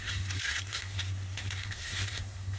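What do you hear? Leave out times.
Hands crumpling dry tinder to light a wood stove, in three crinkling, crackling bursts with sharp clicks, over a steady low hum.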